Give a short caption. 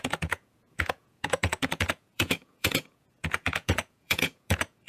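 Rapid, irregular clicking in dense runs.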